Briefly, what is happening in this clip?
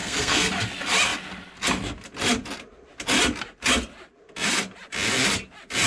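Drum-type drain snake machine's motor and spinning drum running.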